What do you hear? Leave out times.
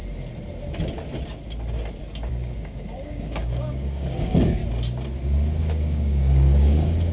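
1960 Willys Station Wagon engine pulling at low revs over slickrock, heard from inside the cab.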